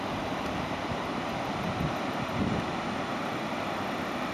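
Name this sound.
dam spillway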